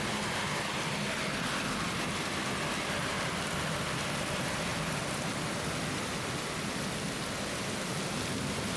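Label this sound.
rain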